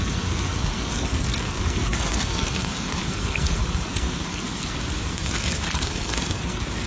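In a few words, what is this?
trickling water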